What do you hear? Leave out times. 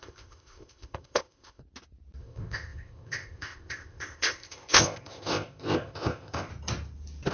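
Hand sanding and filing: a wooden sanding block and a flat metal hand file rasping back and forth over the laminated table top and its wooden edge strip, in several runs of quick strokes with short pauses between them.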